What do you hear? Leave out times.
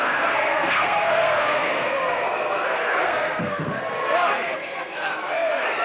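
A boxing crowd yelling and cheering, many voices shouting over one another without a break.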